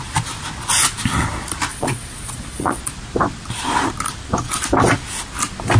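Pages of a paperback craft book being turned and flicked by hand: soft paper rustles and light taps, thickest a little after four and a half seconds in.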